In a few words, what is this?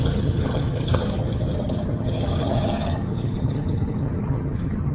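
liquid pouring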